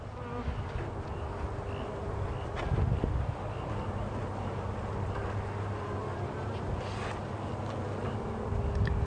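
Honey bees buzzing around an opened hive in a steady, even hum.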